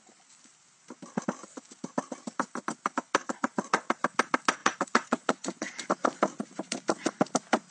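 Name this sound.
food preparation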